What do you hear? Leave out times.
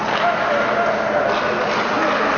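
Ice hockey game sounds in a rink: overlapping voices from the bench and spectators, with scattered knocks of sticks and puck.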